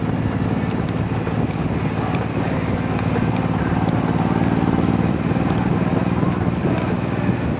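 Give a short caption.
A vehicle engine running steadily at cruising speed, under a constant rush of wind and road noise.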